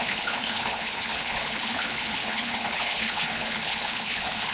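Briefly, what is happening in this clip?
Shower head spraying water onto a waterproofed shower floor, a steady splashing as the plugged shower pan fills for a flood test. A low steady hum runs underneath.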